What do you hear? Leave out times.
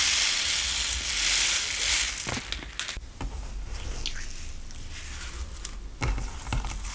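Hands squishing and folding a clear slime packed with foam beads and crushed eyeshadow, making crinkly crackling and a steady run of small pops and clicks.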